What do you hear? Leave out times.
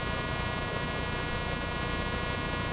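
Steady electrical mains hum with a buzzy edge, unchanging in level.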